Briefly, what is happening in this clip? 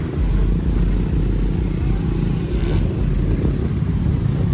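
Small motorcycles and a car pulling away along a street, engines running with a loud, rough low rumble.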